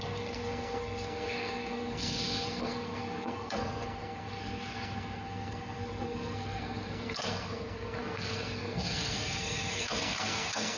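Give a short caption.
Steady hum of factory machinery, with scattered metallic clicks and knocks as stainless-steel parts of a filling machine are handled and fitted.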